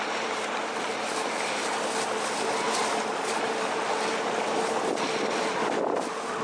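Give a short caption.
Small fishing boat's motor running steadily with a constant hum, under wind and water noise.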